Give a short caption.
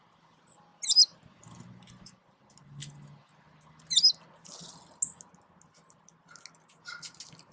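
Small songbirds chirping at a ground feeder.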